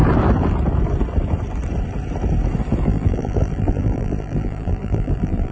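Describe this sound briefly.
Wind buffeting the microphone: a loud low rumble that swells and dips.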